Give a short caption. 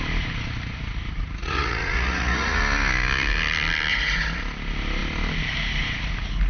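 Dirt bike engine heard from the rider's onboard camera, revving up and easing off again and again as the bike accelerates, shifts and slows through the track's turns.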